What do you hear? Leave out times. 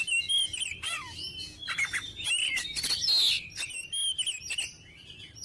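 Oriental magpie-robin singing loud and nearly without a break: a fast, varied run of whistles, chatters and harsh notes, running through its whole repertoire of learned phrases, with a couple of short pauses.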